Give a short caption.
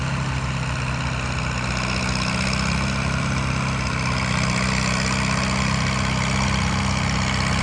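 Antique Farmall tractor engine running steadily under load while pulling a weight-transfer sled in a tractor pull.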